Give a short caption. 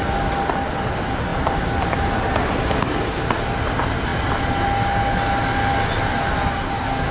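City street traffic heard from a moving bicycle: a steady mix of car and truck noise with a deep rumble, plus a faint steady tone.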